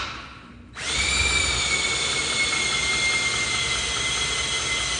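Electric drill with a socket spinning the Dana 30 axle's pinion, turning the ring and pinion gears against the drag of a gloved hand to roll a gear-marking pattern onto the teeth. A short burst right at the start, then, after a brief pause, the drill runs steadily from about a second in.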